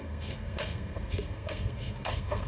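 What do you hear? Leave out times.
A plastic 1:14 scale RC truck chassis being handled on a cutting mat.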